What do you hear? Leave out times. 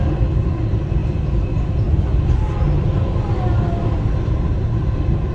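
Dubai Metro train running between stations, heard from inside the car: a steady low rumble with a steady whine above it.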